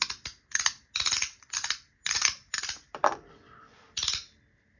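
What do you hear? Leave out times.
3D-printed SnapBack haptic slider fidgets being snapped back and forth.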